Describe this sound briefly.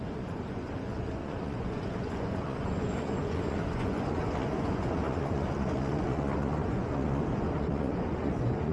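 Steady low rumble of an underground metro station's escalator machinery and ventilation.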